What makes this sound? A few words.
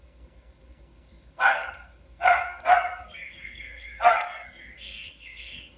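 dog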